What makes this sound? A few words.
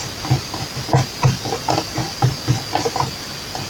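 paintbrush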